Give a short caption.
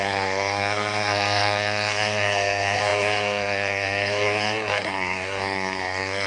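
Stihl 070 two-stroke chainsaw running hard.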